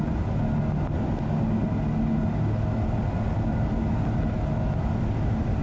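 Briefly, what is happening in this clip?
Five Suzuki 250 hp V6 four-stroke outboard motors running together at high speed, a steady deep drone mixed with wind and rushing water from the wake.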